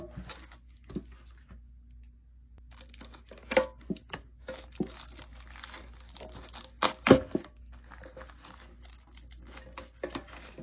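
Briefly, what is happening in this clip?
Plastic shrink wrap being torn and crinkled off a metal collector's tin, in long spells of crackling, with several sharp clicks and taps of fingers handling the tin.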